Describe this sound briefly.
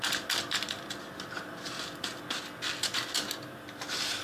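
Fingers pressing and patting crushed Oreo cookie crumbs into a foil-lined pan: irregular light taps and crackles.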